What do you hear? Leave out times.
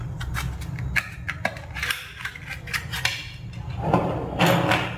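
Small cardboard packaging box being opened by hand: scattered light clicks, scrapes and crinkles of the card flaps.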